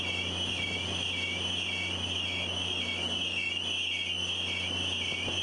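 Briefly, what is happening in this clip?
Train wheels squealing against the rails as the excursion train rolls slowly through the rail yard.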